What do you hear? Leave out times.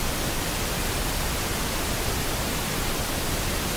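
Waterfall rushing.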